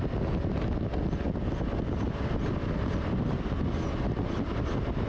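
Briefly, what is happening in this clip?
A vehicle engine running under way, with heavy wind and ground noise. The engine's pitch drifts gently up and down.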